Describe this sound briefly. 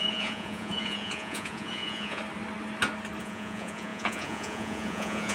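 A steel spatula clicking and scraping as fried fish are lifted from the pan and set down on paper towels. There are a few short scrapes early on and several sharp separate clicks, over a steady hum.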